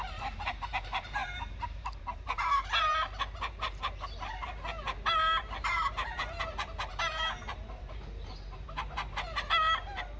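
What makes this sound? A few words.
chicken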